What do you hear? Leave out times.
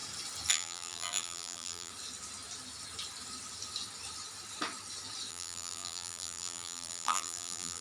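Butter melting and gently sizzling in a stainless steel pan over a gas flame, a steady soft hiss, with a few sharp clicks scattered through it.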